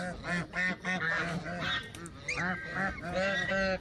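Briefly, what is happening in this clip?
A flock of geese honking, many short calls repeating and overlapping, with ducks among them. A low steady hum runs underneath.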